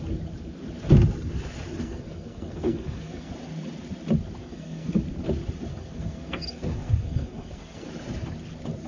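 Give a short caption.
Steady low motor hum aboard a center-console fishing boat, with wind and water washing around it and a few sharp knocks.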